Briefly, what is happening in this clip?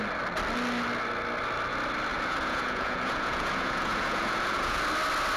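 Kawasaki Ninja 250R's parallel-twin engine at track speed, heard onboard under heavy wind noise.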